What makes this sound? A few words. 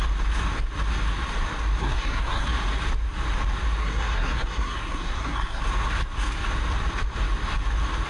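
wind noise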